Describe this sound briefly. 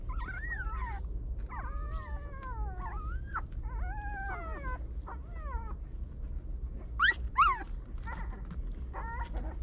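Puppies whining and crying.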